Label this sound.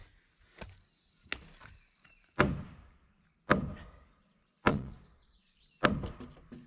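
hammer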